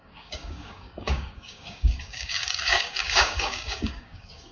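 Baseball trading cards being handled. A couple of light taps are followed, about two seconds in, by a scratchy rustle of about two seconds as glossy cards slide and rub against each other.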